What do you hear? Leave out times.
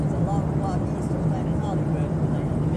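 Steady airliner cabin noise: the constant drone of engines and airflow with a low hum, and faint murmuring voices beneath it.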